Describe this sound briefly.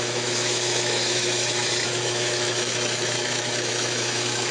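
Wood lathe running with a steady motor hum and hiss while paste wax and mineral oil are buffed onto the spinning wooden box with a paper towel.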